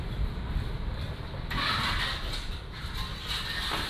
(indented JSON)
{
  "title": "Minzu Rd., Jincheng Township - Walking in the Street",
  "date": "2014-11-04 06:48:00",
  "description": "Walking in the Street, Traffic Sound",
  "latitude": "24.43",
  "longitude": "118.32",
  "altitude": "10",
  "timezone": "Asia/Taipei"
}